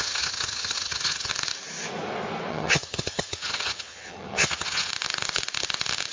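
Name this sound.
MIG welder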